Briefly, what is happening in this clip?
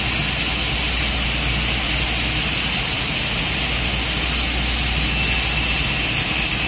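Two-torch CNC wire-fed arc welding machine welding oil ports onto hydraulic cylinders: a steady arc hiss with the machine running.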